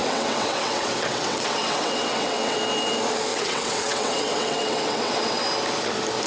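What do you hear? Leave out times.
Surface grinder's abrasive wheel grinding across the steel top of a magnetic chuck, a steady hiss over the running spindle, on a very light finishing pass. Faint thin tones come and go as the wheel crosses the chuck.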